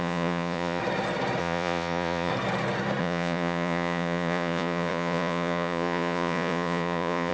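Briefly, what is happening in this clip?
Tractor engine running steadily as the tractor drives along, one even drone that holds its pitch throughout.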